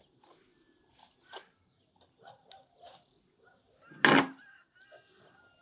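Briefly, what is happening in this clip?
Large knife cutting red bell peppers on a wooden cutting board: a few widely spaced cuts knocking on the board.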